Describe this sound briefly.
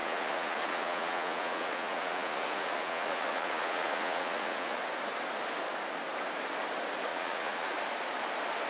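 Ocean surf making a steady, even wash, with no separate wave breaks standing out.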